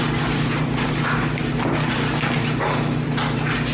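Scattered small clicks and taps of a baby being spoon-fed cereal from a plastic bowl, the plastic spoon knocking against the bowl and the baby's mouth, with one slightly louder tap about two seconds in, over a steady low hum.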